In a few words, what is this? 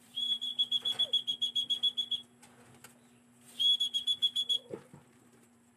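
whistle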